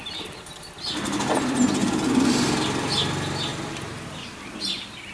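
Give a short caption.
Small birds chirping repeatedly over outdoor background noise.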